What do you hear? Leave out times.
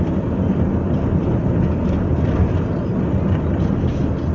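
Steady road and engine rumble of a moving vehicle travelling along a highway, heard from inside the cabin.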